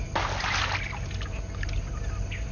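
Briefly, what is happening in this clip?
Forest ambience with scattered bird chirps and a high falling whistle early on the track.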